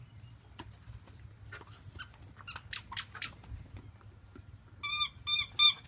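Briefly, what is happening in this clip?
Rubber squeaky ball squeaking as a puppy bites it.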